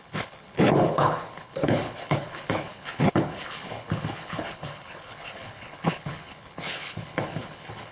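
A spoon scraping and knocking against a plastic mixing bowl as flour is stirred into the liquid for a yeast dough. The strokes are sharp and start about a second in. After about three and a half seconds they give way to softer scraping and squishing as the dough is mixed by hand.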